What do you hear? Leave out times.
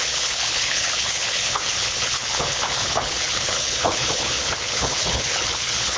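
Chopped vegetables sizzling steadily in hot oil in a non-stick frying pan, the sizzle starting the moment they are tipped in. A few light clicks from the plastic container and the stirring sound over it.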